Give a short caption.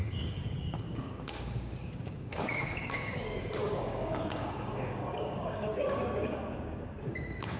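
Badminton drill on a wooden court: repeated sharp racket hits on the shuttlecock, with footfalls and short high shoe squeaks on the floor, echoing in a large hall.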